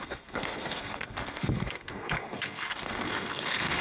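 Skis and boots crunching and scraping in packed snow in an irregular walking rhythm, with sharp crunches every half second or so.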